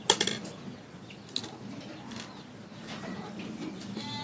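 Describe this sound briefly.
Tools being picked up and set down on a workbench, with a few sharp clicks and clatters, over a low steady background.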